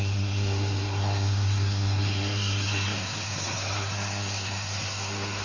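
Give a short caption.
KM straight-knife fabric cutting machine running with a steady motor hum as its reciprocating blade cuts through a stack of layered fabric.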